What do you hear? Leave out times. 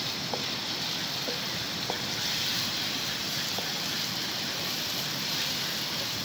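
Fish frying in oil in a wok over a wood fire: a steady sizzle with a few scattered small pops.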